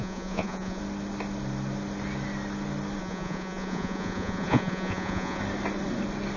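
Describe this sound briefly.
Small metal clicks and taps as brass parts and a metal rod are handled on a wooden tabletop.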